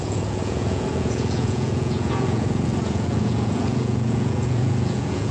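Motor grader's diesel engine running steadily, a low drone that grows louder through the middle, with a motorcycle passing close near the end.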